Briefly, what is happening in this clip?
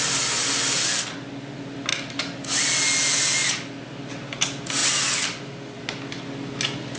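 Power drill running in three short runs.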